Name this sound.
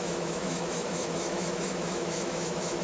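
spray gun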